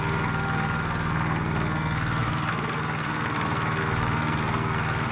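Kubota walking tractor's single-cylinder diesel engine running steadily with an even, rapid firing beat as it pulls a loaded rice trailer through mud.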